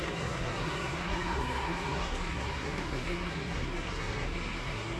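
International Harvester tractor's engine running steadily as the tractor drives across the field, heard from the driver's seat.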